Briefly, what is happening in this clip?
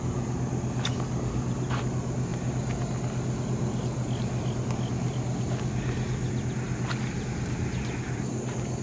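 Steady chirring of insects over a low, steady hum, with a few faint clicks.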